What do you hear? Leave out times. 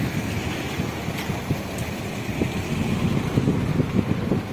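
Wind rumbling on the microphone over the sound of road traffic.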